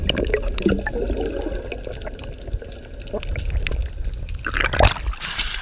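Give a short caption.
Water gurgling and sloshing around a camera held underwater, muffled.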